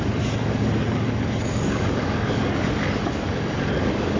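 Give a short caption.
Freight train cars rolling past close by: a steady rumble and clatter of wheels on the rails.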